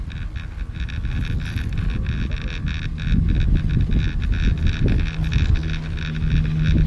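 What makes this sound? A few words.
chairlift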